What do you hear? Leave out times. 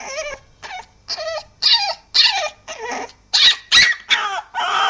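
Very young Staffordshire bull terrier puppy crying.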